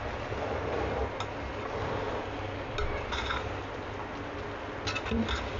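A metal spoon clinking and scraping against a metal cooking pot as cooked biryani rice is turned over. A few sharp clicks come about a third of the way in, around the middle and near the end, over a faint steady hiss.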